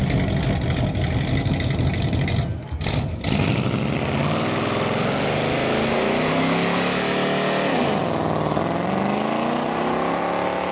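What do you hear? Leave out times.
Chevrolet El Camino's engine revving hard through a burnout.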